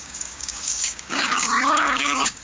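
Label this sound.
dog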